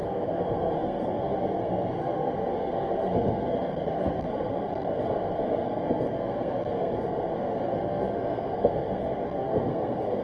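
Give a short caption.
Steady tyre and road noise of a car driving, heard inside the cabin through a windshield dashcam, with a few light knocks now and then.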